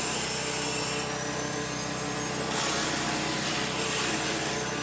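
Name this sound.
grass chopper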